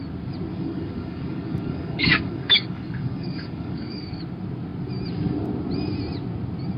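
Peregrine falcon chicks begging while being fed: thin, high, short cheeps repeat on and off, with two louder harsh calls about two and two and a half seconds in. A steady low rumble sits beneath them.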